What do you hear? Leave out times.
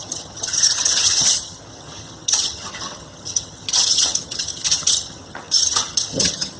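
Coarse crystal sugar crunching and scraping in repeated short bursts as a sugar-coated block of banana candy is cut with a knife.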